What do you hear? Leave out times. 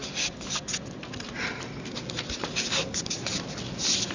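Hands shifting and rubbing on a handheld iPad Air right at its built-in microphone.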